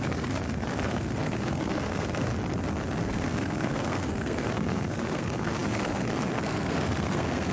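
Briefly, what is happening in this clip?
Steady, loud rush of road and wind noise from inside a vehicle driving on a rain-wet highway, with wind buffeting the microphone.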